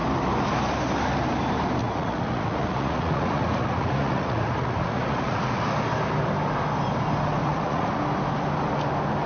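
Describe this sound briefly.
A vehicle engine running steadily: a constant low hum over a steady wash of road and traffic noise.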